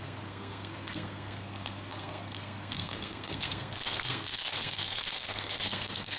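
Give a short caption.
Foil wrapper of a Donruss Elite trading-card pack crinkling as it is taken from the stack and torn open. A few light clicks come first.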